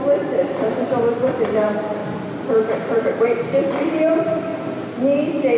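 A woman's voice talking, with no other sound standing out.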